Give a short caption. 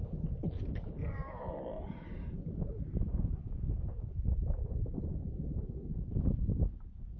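Wind rumbling on the microphone on an open boat, with scattered small knocks and clicks from the boat and fishing gear.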